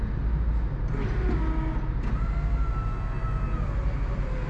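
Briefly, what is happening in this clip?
Skyjack SJIII-6832 electric scissor lift being driven.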